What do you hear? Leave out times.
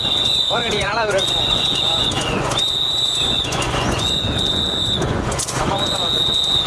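A loud, excited voice shouting or calling over the race.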